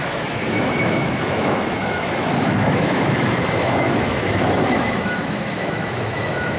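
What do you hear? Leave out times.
A Boeing 767-300's twin turbofan engines at takeoff power as the airliner lifts off and climbs away: a loud, steady jet roar with a high whine that slowly drops in pitch, the whole sound fading gradually.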